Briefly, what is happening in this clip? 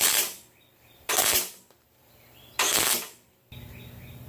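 Wire-feed (MIG) welder laying spot welds through a 1966 Ford Bronco's sheet-steel kick panel into the cowl.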